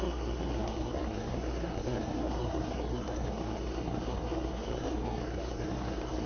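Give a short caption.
Light sport aircraft's propeller engine heard from inside the cabin, running steadily with its pitch easing down in a few small steps as power is reduced.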